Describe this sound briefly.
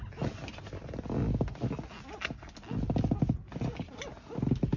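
Handling noise of a lap seat belt being pulled tight through its adjuster: irregular clicks and knocks of the metal buckle with rustling of the webbing, coming in a few short clusters with single sharp clicks between.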